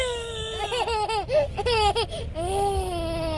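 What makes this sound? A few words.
toddler laughing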